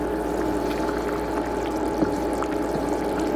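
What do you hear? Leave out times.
Pot of curry goat stew with vegetables simmering on the stove, a steady bubbling crackle with a constant hum underneath.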